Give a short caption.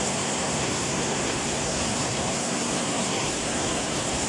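Small waterfall splashing in several thin streams down a rock face onto the rocks below: a steady, even rush of water.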